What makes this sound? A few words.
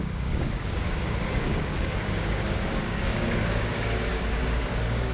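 traffic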